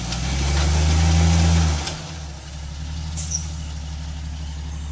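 Jeep Cherokee XJ engine working under load as it crawls over boulders, swelling for about a second and a half, then easing back to a low idle about two seconds in. A few short sharp knocks, the loudest about three and a half seconds in.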